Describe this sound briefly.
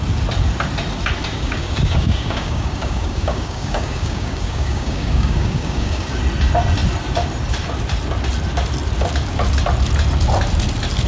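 Irregular clicks and thuds of several runners' spring-loaded bionic boots striking artificial turf, over a steady low rumble.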